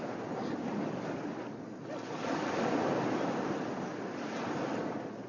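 Ocean surf: a wave breaks and washes up the shore, swelling about two seconds in and easing off near the end, over a steady wash of sea.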